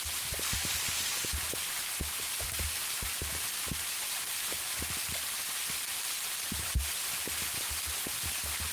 Parc Saint Nicolas, Angers, France - (589 ORTF) Waterfall
Recording of a waterfall. From some perspective, this could be perceived as a "broken recording", but I guess this is exactly the situation, where unwanted elements sound quite interesting and fit pretty well. The recorder was placed too close to the waterfall, thus big droplets from splashes were hitting its boxing.
Recorded with Sony PCM D100